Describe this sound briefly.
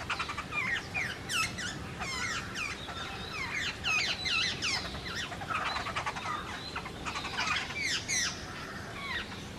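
A flock of babblers chattering as they feed.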